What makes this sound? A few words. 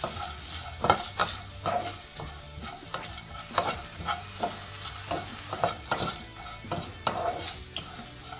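stirring pan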